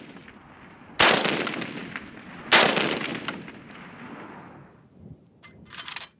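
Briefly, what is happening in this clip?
Left-handed HK G3 rifle in .308 firing.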